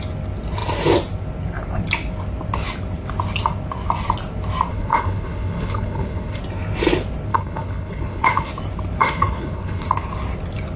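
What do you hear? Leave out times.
Close-up eating sounds.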